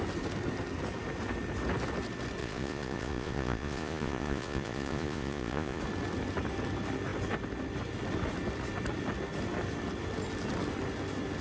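A small motorcycle's engine running steadily under way, heard from the rider's seat, mixed with wind and road noise and frequent small knocks from the rough road surface.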